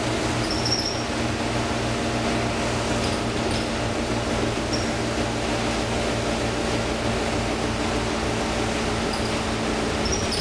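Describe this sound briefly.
Cummins ISBe diesel engine and Allison automatic gearbox of an Optare Solo M950 bus, heard from inside the saloon.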